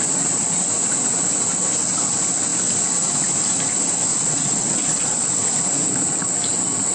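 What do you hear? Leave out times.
A steady, high-pitched chorus of insects, unbroken and even in level.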